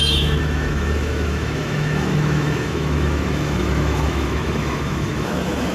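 Steady low rumble of motor traffic in the background, with a brief light click near the start.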